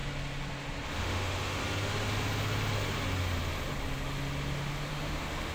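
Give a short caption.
Cummins L10 turbocharged straight-six diesel in a Leyland Tiger bus.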